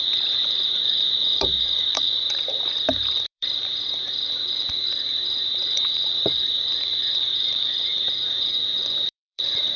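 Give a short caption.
Steady night chorus of insects such as crickets, a continuous pulsing high trill, cut by several brief gaps where the sound drops out completely.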